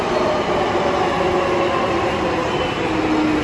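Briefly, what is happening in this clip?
Jubilee line 1996-stock Underground train heard from inside the carriage, running with a steady rumble while its traction motor whine falls steadily in pitch as the train slows down.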